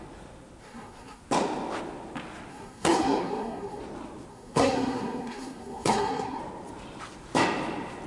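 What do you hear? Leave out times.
Tennis ball struck back and forth with rackets in a rally.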